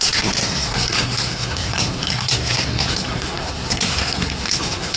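Paper rustling and crinkling in irregular little crackles as two people's hands fold and shape sheets into origami flowers.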